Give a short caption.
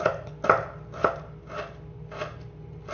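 Cleaver chopping shallots and red chillies on a wooden cutting board: sharp knocks of the blade on the board in irregular runs, with short pauses between them.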